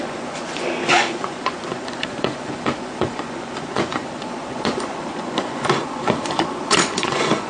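Sharp hard-plastic clicks and knocks, about a dozen at irregular intervals, with a little rustling, from a folding polypropylene cat carrier being handled as its panels are set up and snapped into place. The loudest clicks come about two and a half and four and a half seconds in.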